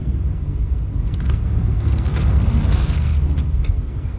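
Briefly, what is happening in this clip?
Scattered clicks and crackles of small plastic switch parts and wiring being handled.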